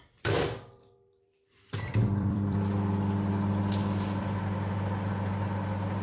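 Daewoo microwave oven: two sharp clacks, then about two seconds in it switches on and runs with a steady low hum as it heats for 30 seconds.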